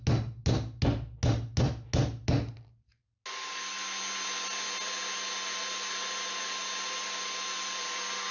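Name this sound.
drill lathe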